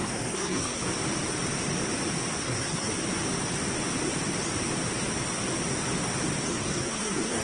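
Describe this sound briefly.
Steady insect chorus: a continuous high-pitched shrilling over an even background hiss, with a few faint short chirps on top.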